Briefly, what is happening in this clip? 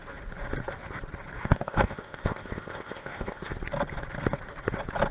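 Mountain bike rolling downhill over a bumpy dirt-and-grass track, with quick irregular knocks and rattles from the bike that grow louder and denser as it picks up speed.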